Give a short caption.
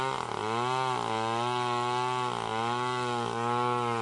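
STIHL two-stroke gasoline chainsaw cutting through coconut palm wood.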